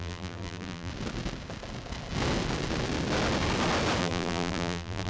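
Wind buffeting the onboard camera's microphone on a sailboat under way, a steady rush that swells into a much louder gust about two seconds in and drops back near the end.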